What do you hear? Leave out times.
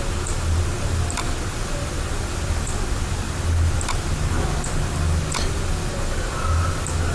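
Computer mouse clicking as spline points are picked and dragged in CAD software: about six short, sharp clicks spaced irregularly, over a low steady hum.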